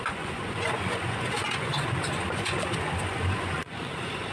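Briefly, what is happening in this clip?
A low steady hum with scattered soft clicks and taps, like small kitchen handling noises.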